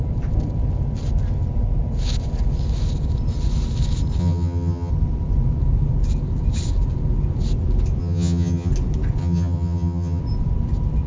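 Steady low rumble of a Queensland Electric Tilt Train running at speed, heard inside the passenger carriage, with a faint steady hum. Scattered light ticks and rustles come and go over it, clustered in two stretches.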